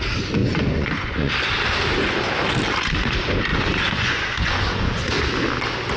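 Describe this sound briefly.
Ice-hockey skates carving and scraping across rink ice, with frequent sharp clacks of sticks and puck and thuds along the boards during play.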